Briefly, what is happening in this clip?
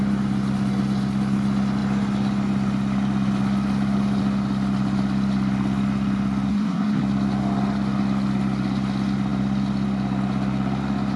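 Tractor engine running steadily under load, driving a McHale F5500 round baler as it picks up and bales a windrow of hay; an even drone whose pitch holds constant throughout.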